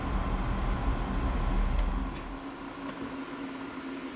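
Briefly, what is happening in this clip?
Oil burner blower motor switched on with a click but failing to start, giving a low electrical hum instead of spinning up: the sign of a bad, stalled blower motor.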